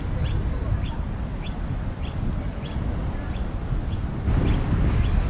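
A small bird calls in short, high chirps, about two a second. Under it runs a steady low rumble of wind on the microphone, which grows louder about three-quarters of the way through.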